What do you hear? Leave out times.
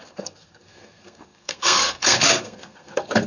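Cordless drill-driver run in several short spurts, tightening the terminal screws of a phase-monitoring relay.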